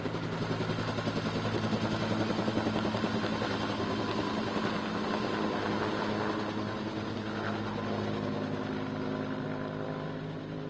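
Firefighting helicopter flying overhead with a water bucket slung beneath on a long line, its rotor and engine running steadily, growing fainter over the second half as it flies away.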